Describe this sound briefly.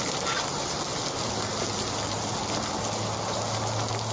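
Diced onions sizzling steadily as they fry in hot oil in a steel wok over a wood-burning stove, with the odd scrape of a stirring spoon.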